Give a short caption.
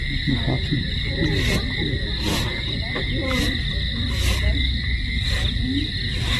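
A steady high-pitched insect drone at two pitches.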